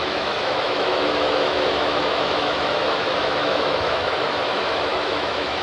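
Steady background hiss with a faint low hum running evenly throughout, with no speech.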